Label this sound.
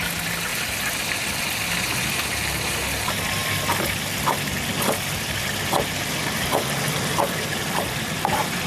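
knife chopping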